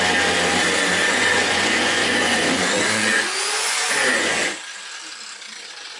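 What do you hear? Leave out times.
Corded electric angle grinder with an abrasive disc sanding a rough wooden plank.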